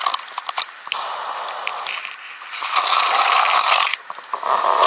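Lighting kindling in the fire base of a Kelly kettle camp stove: a few sharp lighter clicks, then a rising rustling, crackling noise that stops suddenly about four seconds in and starts again near the end.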